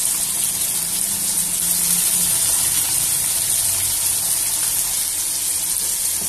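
Flour-coated boneless chicken pieces deep-frying in a pan of hot oil: a steady sizzle.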